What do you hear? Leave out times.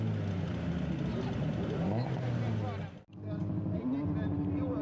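BMW E36 M3 drift car's engine revving hard, its pitch climbing and dropping again and again through the slides.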